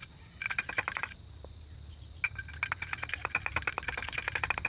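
Rapid small metallic clicks, about ten a second, as a bearing is worked into the hub of a Mio Sporty scooter's torque drive. They come in bursts, stop briefly twice (the longer pause about one and a half seconds in), and a steady high-pitched tone runs underneath.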